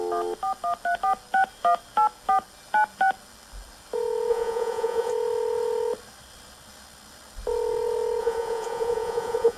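Telephone call sounds played through a radio's speaker: a brief dial tone, about ten touch-tone (DTMF) key beeps as a number is dialled, then two long ringback tones with a pause between them as the line rings.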